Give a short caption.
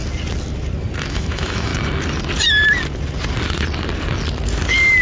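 Kittens mewing.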